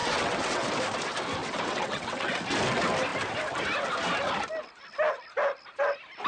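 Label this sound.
chickens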